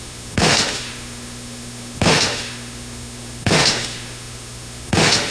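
.357 Magnum revolver fired four times in slow, deliberate single shots about one and a half seconds apart, each shot a sharp report with a short echo.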